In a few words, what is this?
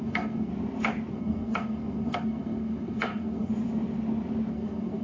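kitchen knife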